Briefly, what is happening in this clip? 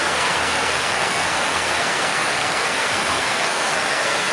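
A steady, even rushing hiss with no distinct knocks, tones or changes.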